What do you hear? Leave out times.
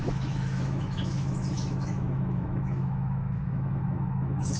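Electric fuel pump running on a test output, pumping fuel out through the return-line hose into a plastic gas can: a steady low hum with irregular gurgling and sputtering of fuel and air at the hose end, a sign the tank is running low.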